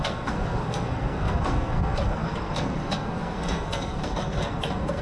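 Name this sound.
roof rack clamp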